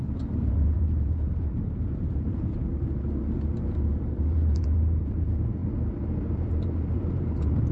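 Car driving slowly, heard from inside the cabin: a steady low engine and road hum that grows stronger about half a second in and eases near the end.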